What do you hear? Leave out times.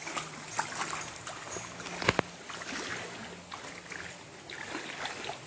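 Footsteps wading through ankle-deep stream water, with small splashes and scattered clicks.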